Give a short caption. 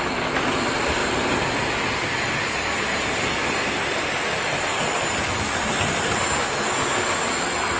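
Hornby OO-scale Flying Scotsman model locomotive running on its track.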